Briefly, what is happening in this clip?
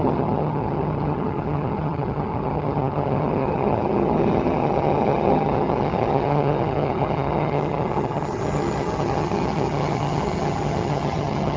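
Bombardier C951 metro train running, heard from inside the car.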